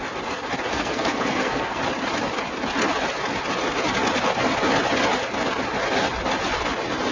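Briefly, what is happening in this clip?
Heavy rain pelting a car's roof and rear window, heard from inside the car.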